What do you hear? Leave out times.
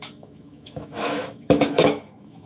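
Metal forks clinking and scraping on ceramic plates.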